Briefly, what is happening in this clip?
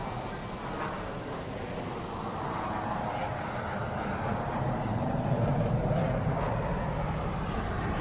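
Engine noise of an aircraft passing overhead.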